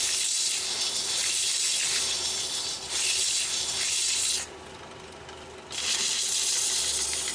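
Hand-held abrasive pressed against a small wooden piece spinning on a wood lathe, making a steady hiss of sanding in three stretches, broken off between about four and a half and five and a half seconds in. The lathe's motor hums underneath throughout.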